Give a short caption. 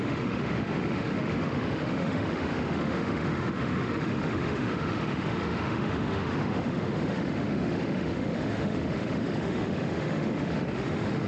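Steady road noise of a car cruising at freeway speed: tyres rolling on the concrete and wind, an even rumble with no breaks.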